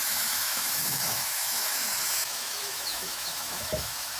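Chicken pieces sizzling as they fry with spice paste in a metal wok, with a steady hiss. A single sharp clink near the end, as the metal spatula strikes the wok.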